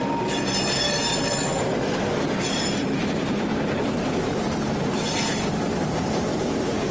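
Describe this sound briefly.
Freight train rolling past close by: steel wheels clacking over the rail joints, with brief wheel squeals now and then.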